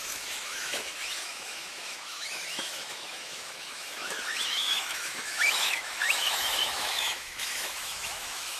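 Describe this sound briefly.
Electric RC buggies racing on a dirt track: motor whine rising and falling as the cars pass, over tire noise on the dirt.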